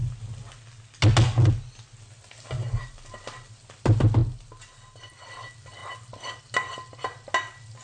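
A spatula scraping and tapping against a non-stick frying pan as fried paste is scraped out into another pan, over the sizzle of frying. Two heavy clunks of the pans stand out, about a second in and again about four seconds in.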